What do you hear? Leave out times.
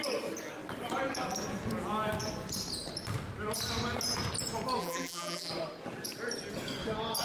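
Basketball game in a gymnasium: a ball bouncing on the hardwood floor as it is dribbled and passed, with players' footfalls and shouts on court.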